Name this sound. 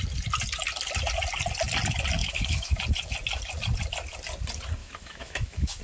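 pouring water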